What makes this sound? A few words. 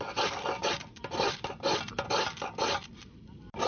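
ferro rod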